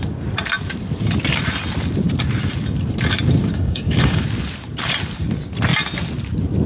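A hand hoe chopping and scraping into dry, stony soil in regular strokes, about one a second, weeding around agave plants.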